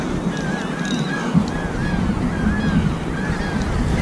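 Rhythmic squeaking from gear on a fishing kayak as a fish is being fought, about two or three short rising-and-falling squeaks a second, over a steady low rumble.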